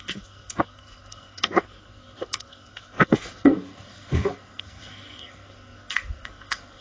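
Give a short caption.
Irregular light clicks, taps and knocks of hard plastic hair clippers being handled.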